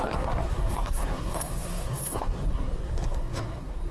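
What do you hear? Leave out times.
Car driving on a dirt road.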